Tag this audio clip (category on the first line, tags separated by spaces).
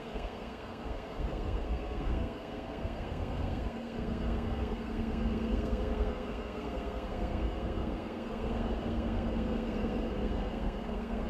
Soundscapes > Indoors
AMBIANCE NOISY RAILWAY SOUNDSCAPE TRAIN